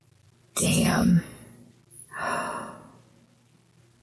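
A woman sighing: a short, sharp voiced breath about a second in, then a softer, breathy exhale.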